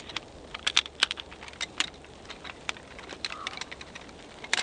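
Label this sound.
camp chair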